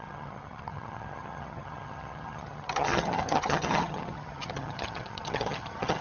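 A low, steady rumble from the distant approaching freight train's diesel locomotives. About two and a half seconds in, loud crackling and rustling handling noise on the microphone as the camera is moved, full of sharp clicks, cutting off suddenly near the end.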